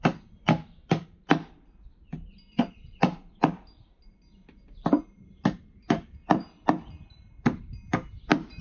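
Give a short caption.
Hammer driving nails into a wooden beehive box.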